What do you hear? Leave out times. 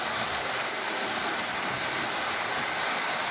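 HO-scale model Glacier Express train running past close by: a steady rushing noise of its wheels rolling on the rails and its motor.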